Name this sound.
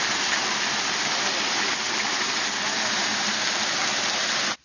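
waterfall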